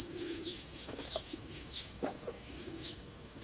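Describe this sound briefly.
Steady, high-pitched chirring of insects.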